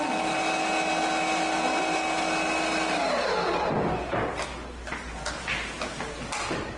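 An electric appliance motor running steadily with a constant whine, switched off a little over three seconds in and winding down with falling pitch. A few light clicks and knocks follow.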